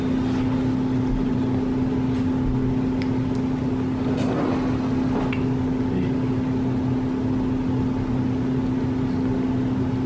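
A steady low machine hum holding one pitch throughout, with a short soft rustle or mouth sound about halfway through.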